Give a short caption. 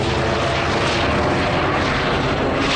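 UH-60M Black Hawk helicopter running near the field: a steady, loud drone of rotor and turbine engines.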